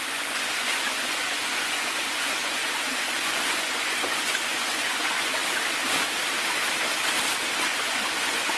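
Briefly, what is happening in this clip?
Mountain river rushing over small waterfalls: a steady, unbroken rush of water.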